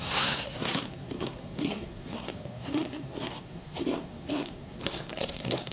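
Crushed kettle-style potato chip crumbs tipped from the bag into the mouth with a rustling rush near the start, then crunchy chewing, about two to three crunches a second.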